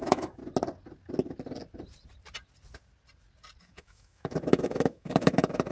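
Rubber mallet tapping a ceramic floor tile down into fresh tile adhesive to bed and level it: quick runs of dull taps, a pause of about three seconds, then another run near the end.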